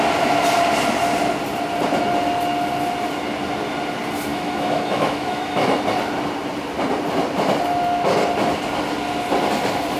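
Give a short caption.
Interior running sound of an Odakyu 4000 series electric train's motor car at speed: a steady hum and whine from the traction motors and Mitsubishi IGBT VVVF inverter over a rumble of the wheels on the track.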